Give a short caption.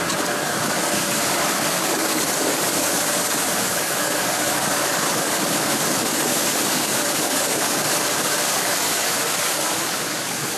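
Off-road vehicle engine running under load over a rough dirt track, its note rising and falling as the driver works the throttle. Wind rushes across the open top, with an occasional knock from the vehicle.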